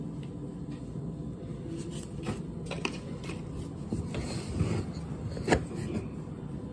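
Kitchen handling sounds as paprika and seasoning are shaken over raw ground beef in a ceramic bowl: a few light clicks and taps from spice jars, a brief shaking rustle around the middle and a sharp click near the end, over a low steady hum.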